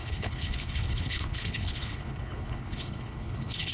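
Hand sanding of a car grille with an abrasive pad: scattered scraping, rubbing strokes that pause for about a second and a half past the middle. One short, sharp sound comes about half a second in.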